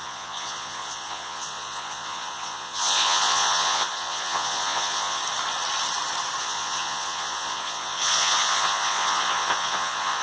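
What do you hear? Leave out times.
Poha pakodas deep-frying in hot oil in an iron kadai.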